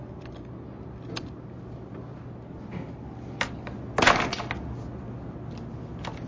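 Desk handling sounds: a few light clicks, then a short rustle of a sheet of paper being drawn across a desk about four seconds in, as a pen is picked up to write.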